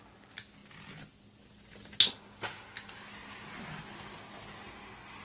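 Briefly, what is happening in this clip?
Small handheld torch being handled and lit: a few sharp separate clicks as it is fitted together and its igniter is worked.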